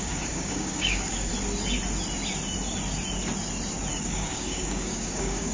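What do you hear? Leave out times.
Outdoor background: a steady low rumble with a constant high hiss, and a few short bird chirps.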